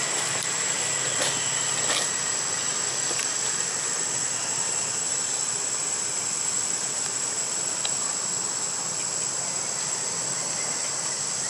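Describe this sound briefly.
Insects calling outdoors, a steady high-pitched drone that does not break.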